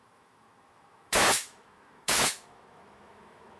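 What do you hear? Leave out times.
Compressed-air blow gun fired in seven short, loud blasts into the jets of a plastic Briggs & Stratton carburetor, the last four in two quick pairs. The passage is so plugged that even 120 PSI air does not clear it.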